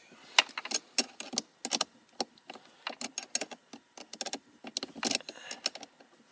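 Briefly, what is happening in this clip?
Irregular sharp metal clicks and clinks as a hand fits battery-charger ring terminals onto a car battery's terminal post.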